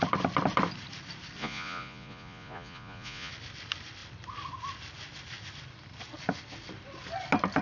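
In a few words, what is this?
knife chopping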